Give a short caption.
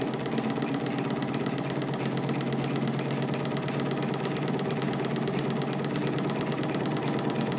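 Small Manfred-design Stirling engine built from bar stock, running steadily on heat from a methylated-spirit burner: a rapid, even mechanical clatter.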